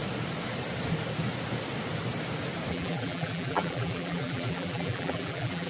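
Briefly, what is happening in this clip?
A steady, high-pitched drone of insects runs throughout. A few scattered knocks cut across it.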